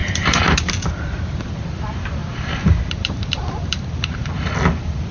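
Light clicks and taps from handling a mini hot glue gun over a tabletop: a quick cluster about half a second in, then scattered faint ticks and a small knock near the end.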